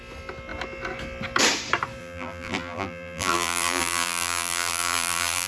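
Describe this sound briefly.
Cordless electric ratchet whirring in short bursts as it backs out the intake bolts on a 3.6 Pentastar V6.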